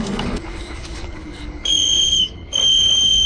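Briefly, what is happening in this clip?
Two long blasts of a whistle on one steady high note.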